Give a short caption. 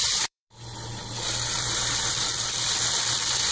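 Onions, tomatoes, garlic and cashews frying in oil in a pot over high heat.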